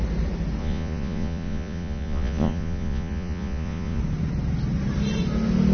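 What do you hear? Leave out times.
Engine of an older vehicle heard from inside its cab, running steadily with road noise.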